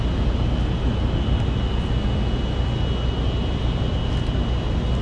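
Steady city street ambience: a low traffic rumble with a faint, steady high whine over it.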